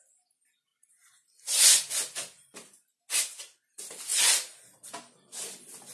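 A person's voice in short, hissing bursts, starting about one and a half seconds in.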